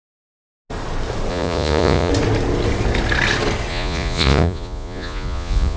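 About a second of dead silence, then steady background noise with one sharp clack near the end, like a latch or door shutting.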